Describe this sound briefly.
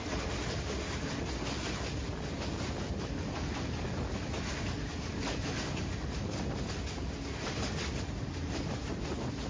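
Passenger train running along the line, heard from an open carriage window: a steady rumble and rush of the moving train with a fast, continuous clatter of wheels on the rails.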